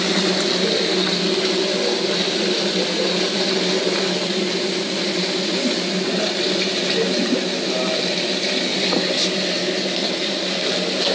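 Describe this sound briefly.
Water running steadily.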